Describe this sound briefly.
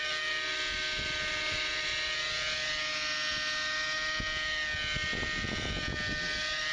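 Thunder Tiger 30-size nitro RC helicopter in flight: its two-stroke glow engine and rotors run with a steady high whine, with a few bursts of low rumble.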